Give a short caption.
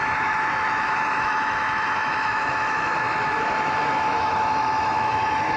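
HO scale model train running along the track, heard close up from a camera riding on it: a steady small electric motor and gear whine over the rolling noise of the wheels on the rails.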